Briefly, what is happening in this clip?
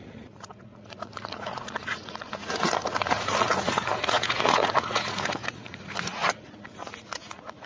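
A car tyre rolling over and crushing objects on concrete.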